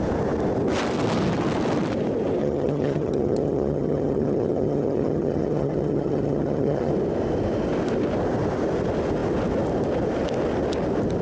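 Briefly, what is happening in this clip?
Steady wind rush on the microphone of a Triumph Sprint ST 1050 motorcycle riding along at road speed.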